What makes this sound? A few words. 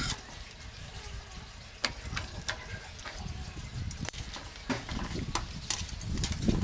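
tongs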